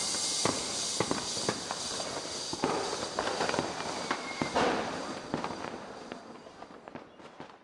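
Fireworks going off: irregular pops and bangs with crackling over a hiss, dying away and fading out near the end.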